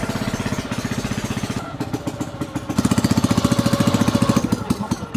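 Small boat engine running with a rapid, even putter, growing louder about two and a half seconds in and then dropping away near the end.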